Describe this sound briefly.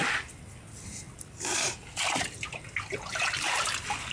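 Water splashing and dripping as a plastic basket is dipped into a boat's water-filled fish hold and lifted out. It comes as a few separate splashes.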